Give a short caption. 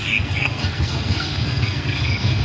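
Small birds chirping in short calls, with a thin steady insect buzz, over a low steady rumble.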